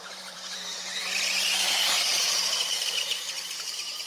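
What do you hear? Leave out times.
Reely electric RC dirt bike running over grass, its motor whining and tyres churning.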